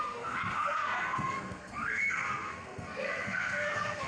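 Several children's high voices shouting and chattering over one another while they run about in a game.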